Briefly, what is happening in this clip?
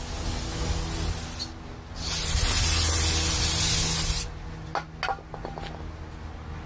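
Rubbing and scraping as a brake part is worked on.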